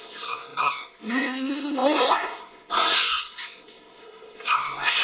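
A seven-to-eight-month-old baby laughing and squealing in short high bursts, with an adult's lower voice making playful sounds between them, one rising in pitch.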